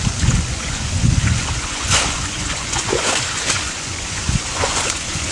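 Splashing and sloshing of water as a netful of fish thrashes at the surface, with several sharper splashes from about one and a half seconds in.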